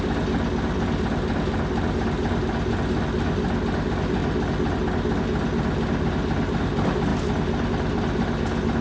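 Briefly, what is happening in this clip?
A front loader's engine idling steadily, with a few sharp knocks of heavy pine slabs being shifted onto a steel-framed cart.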